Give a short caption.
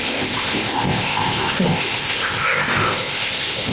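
Kitchen faucet running steadily into a sink while the pot and lid of a thermal cooker are washed under it, with a few knocks as the pieces are handled against the sink.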